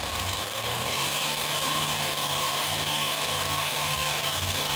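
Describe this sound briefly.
Petrol chainsaw running at high revs, cutting through the trunk of a fallen tree; its engine note dips and climbs back several times.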